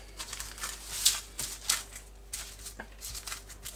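Hands stretching and pressing pizza dough into a round on a paper sheet on a counter: intermittent soft rustling and crinkling of the paper, with a light tap about three seconds in.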